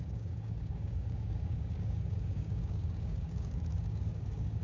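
Engines of vintage farm tractors running at low parade speed, a steady low rumble, as a small red tractor drives past close by with others following.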